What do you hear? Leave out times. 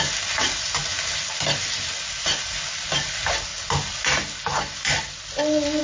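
Sliced mushrooms with onion and garlic frying and sizzling in a nonstick wok while a plastic spatula stirs and scrapes them. The spatula knocks against the pan in frequent, irregular sharp clicks over a steady sizzle.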